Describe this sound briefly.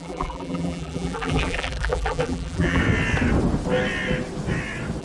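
Birds calling over a steady, rumbling background noise.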